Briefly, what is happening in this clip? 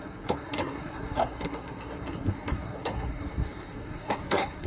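Metal clanks and knocks from a car's scissor jack and its crank handle.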